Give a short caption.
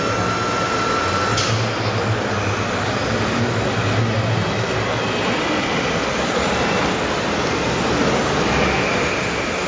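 Sound module of a radio-controlled model truck playing a diesel truck engine running, a steady low drone.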